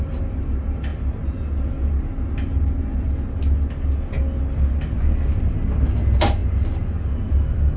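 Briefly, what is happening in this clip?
Container crane machinery heard from the operator's cab: a steady low drone while the spreader holds a container.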